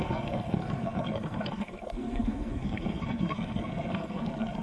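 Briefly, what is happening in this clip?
Scuba diver breathing underwater through a regulator: a short hiss at each inhalation.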